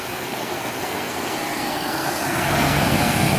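Road traffic passing close by: cars crossing the tracks, then a pickup truck whose engine gets louder about two seconds in as it drives past.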